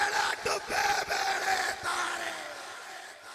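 A man's loud, chanted recitation voice through a PA system with echo, in short bursts of syllables. Then one long held note falls slightly in pitch and trails away over the last couple of seconds.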